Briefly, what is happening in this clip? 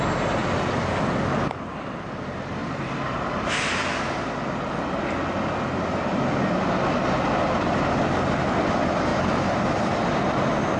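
Peterbilt semi truck's diesel engine running steadily as it pulls a loaded trailer slowly past.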